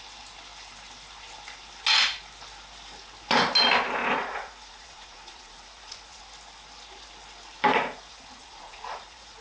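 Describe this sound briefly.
Food frying in a pan with a faint, steady sizzle, while a utensil knocks and scrapes against the pan a dozen or so times.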